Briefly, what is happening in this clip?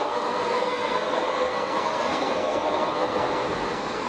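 Modern low-floor electric trams passing on street rails, with wheel-on-rail rumble and street traffic noise.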